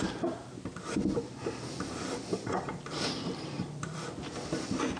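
Hand tap in a T-handle tap wrench being turned to cut threads into a maple block: soft creaking and rubbing of the steel tap in the wood with scattered small clicks, and one louder knock a little over a second in.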